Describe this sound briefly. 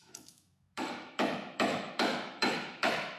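Hammer striking a chisel held against a car's steel front guard, chipping out thick old body filler.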